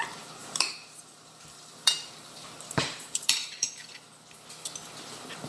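Spoon and fork clicking and scraping against a plate while eating, with a handful of sharp separate clinks. A brief pitched vocal sound comes just after the start.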